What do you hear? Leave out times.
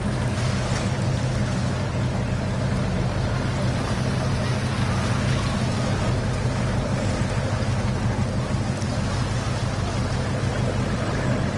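Deep, steady rumble of a Fountain 38 powerboat's engines running at idle while the boat moves slowly.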